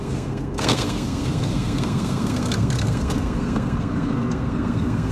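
Steady engine and tyre noise heard from inside a car's cabin while driving on a snow-covered road, with a brief knock about half a second in.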